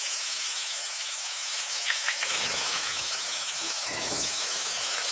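Hot oil in a metal kadai sizzling hard around freshly added wet shredded vegetables, a steady loud hiss.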